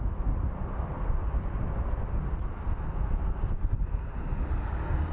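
Boeing 747-400 freighter's four Rolls-Royce RB211 engines on final approach, a steady low rumble.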